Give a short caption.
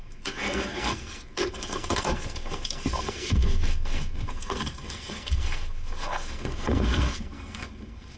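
A cardboard shipping case is opened and unpacked, with tape tearing and cardboard rubbing and scraping. Scattered knocks and a few dull thumps come as the boxes inside are handled.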